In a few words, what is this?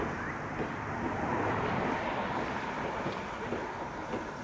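train wheels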